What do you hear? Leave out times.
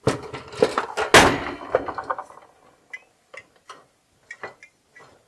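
Handling knocks from a Mr. Heater Portable Buddy propane heater.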